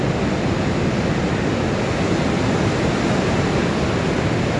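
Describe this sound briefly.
Pacific Ocean surf breaking and washing up a sandy beach on an incoming tide: a steady, even rush of waves with no single crash standing out.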